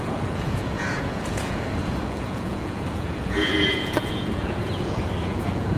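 Busy street ambience: a steady low rumble of traffic with distant voices, and a crow cawing briefly about three and a half seconds in.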